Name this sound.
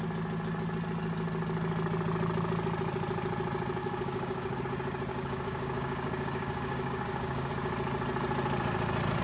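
diesel engine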